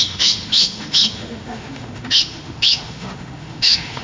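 A series of short, high-pitched animal chirps, about seven sharp calls spaced irregularly over four seconds, with a gap in the middle.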